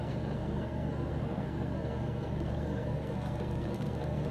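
A steady low hum, like a fan or motor running, with a few faint light ticks in the second half.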